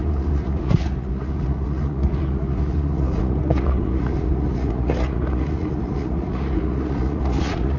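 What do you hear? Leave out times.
Dry powdered cement being squeezed, crumbled and sifted through bare hands: a continuous gritty hiss of falling powder with many small crackles and a few sharper crunches of clumps breaking apart.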